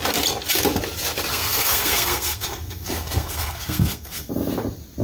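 Polystyrene foam packaging being handled: the foam lid of a model's case is pulled off and set down, foam scraping and rubbing on foam. There is a sharp knock at the start and a dull thump about three and a half seconds in.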